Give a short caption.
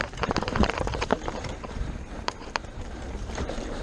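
Mountain bike descending a dirt forest trail at speed: tyres rolling over dirt and stones.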